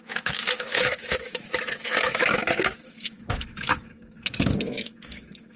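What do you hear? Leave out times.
Plastic blister packaging crackling and crinkling as it is torn open to free a Matchbox die-cast toy car.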